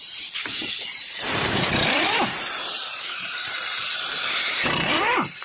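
Pneumatic impact wrench running in two bursts, about one and a half seconds in and again near the end, its whine rising as it spins up, loosening the brake caliper bolts.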